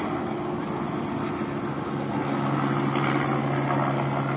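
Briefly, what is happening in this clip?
Helicopter flying overhead, a steady drone of rotor and engine.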